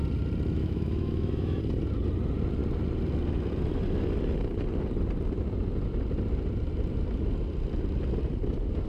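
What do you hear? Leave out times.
Yamaha MT-01's 1670 cc air-cooled V-twin engine running at road speed, heard from the rider's seat.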